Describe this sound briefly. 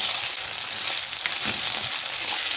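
Beef chunks and chopped garlic sizzling in oil in a non-stick frying pan as a silicone spatula stirs them, a steady high hiss with a few short taps and scrapes of the spatula on the pan.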